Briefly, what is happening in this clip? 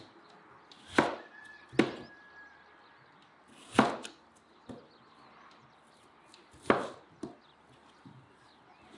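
Wood fire crackling in a metal stove, sharp pops over a low rush.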